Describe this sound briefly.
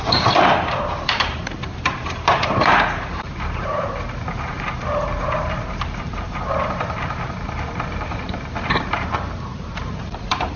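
Hands handling and fitting parts into a plastic fan housing: scattered clicks, taps and knocks of plastic and small metal parts being set down and pushed into place.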